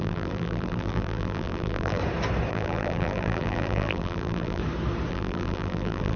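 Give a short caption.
Heavy diesel engine running steadily with an even low hum.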